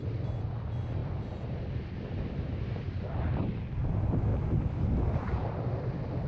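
Airflow in flight buffeting the camera's microphone: a steady, rumbling wind noise that swells and eases. A few faint, short high beeps repeat in the first second or two.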